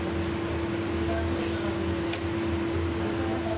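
Steady machine hum in a bakery: a fan-like rush with one constant droning tone, and a faint click about two seconds in.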